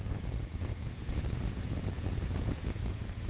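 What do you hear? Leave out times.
Triumph Tiger 955i three-cylinder motorcycle riding downhill through bends: wind rumbling over the mirror-mounted camera's microphone over the engine, whose note rises and falls.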